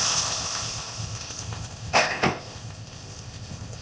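Hot oily masala sizzling in a metal pot just after water is poured in, the hiss dying away over the first two seconds as the water settles. A metal ladle clatters against the pot about two seconds in.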